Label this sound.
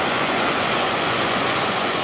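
waterfall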